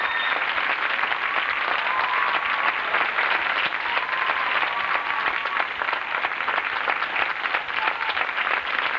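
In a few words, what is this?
audience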